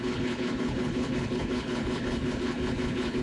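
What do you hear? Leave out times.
Steady low machine hum, like a small motor or fan running.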